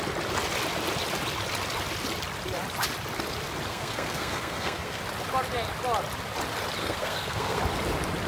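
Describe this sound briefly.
Steady wash of shallow sea water lapping around the shore and a wading angler.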